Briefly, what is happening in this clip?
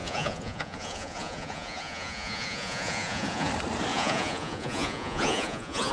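Traxxas Maxx Slash RC short-course truck driving hard over loose dirt and gravel: its brushless electric motor whines in stretches under throttle over the hiss of the tires throwing dirt.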